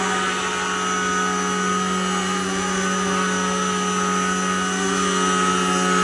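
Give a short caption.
Blade mCPX BL micro collective-pitch RC helicopter in flight: the steady whine of its brushless motor and spinning rotors, its pitch wavering as it is flown.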